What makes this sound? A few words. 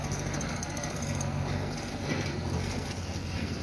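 backhoe loader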